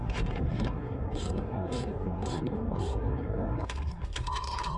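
Ratchet wrench clicking in short strokes, about two a second, as a battery terminal nut is tightened. About four seconds in come a few sharp clicks of the key at the Jeep Wrangler's ignition, then a steady high warning chime.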